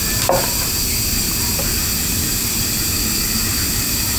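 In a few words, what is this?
power drill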